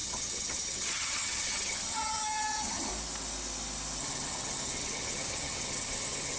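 Steady low engine hum that drops out briefly and comes back, with a short burst of hissing air about a second in. A short high squeal follows the hiss, and another comes near the end.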